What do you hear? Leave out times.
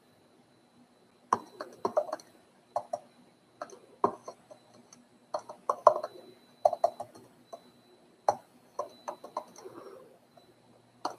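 Typing on a computer keyboard.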